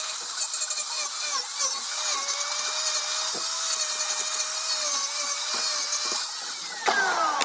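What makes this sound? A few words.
angle grinder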